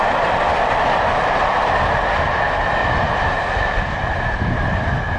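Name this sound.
steam locomotive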